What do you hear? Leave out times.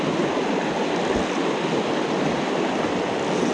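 Small mountain trout stream rushing over rocks and riffles: a steady, even rush of water. The stream is running high after heavy rain.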